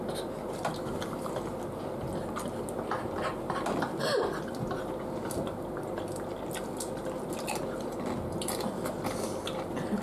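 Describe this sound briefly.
Forks and fingers scraping and clicking on a dark oven baking tray while people pick at nachos, with scattered light knocks and some chewing and crunching between them.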